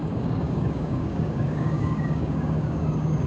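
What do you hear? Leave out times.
Kintetsu 8A series electric train standing at the platform: a steady low hum from its running onboard equipment.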